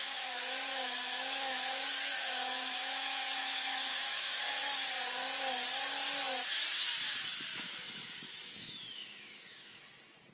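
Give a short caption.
Electric palm sander running against an ipil hardwood sofa frame, its motor whine wavering in pitch as it is pressed and moved along the wood.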